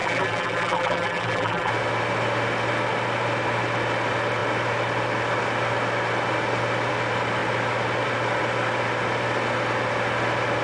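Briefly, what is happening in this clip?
Cessna floatplane's engine and propeller droning steadily, heard from inside the cabin while the plane descends low over the lake on final approach to a water landing.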